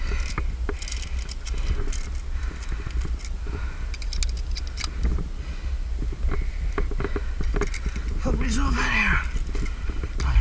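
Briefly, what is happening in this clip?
Steady wind rumble on a body-worn camera's microphone.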